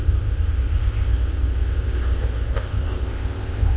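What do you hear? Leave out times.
Car engine and tyre noise on a wet road while driving uphill.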